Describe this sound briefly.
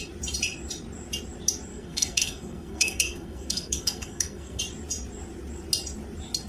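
A faint steady hum with faint, regular high chirps.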